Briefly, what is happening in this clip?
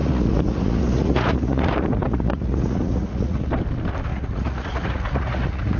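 Heavy wind buffeting the microphone of a camera on a mountain bike riding fast downhill, with frequent short knocks and rattles from the bike over rough, rocky trail.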